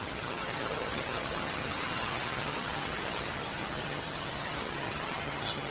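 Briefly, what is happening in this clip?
Steady rushing noise, like running water, from aquarium tanks' filters and aeration.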